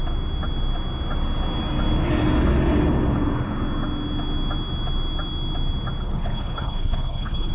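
A recovery truck's diesel engine idling, heard from the cab, with a quick, even ticking from the flasher relay. A louder rushing swell comes about one and a half to two and a half seconds in.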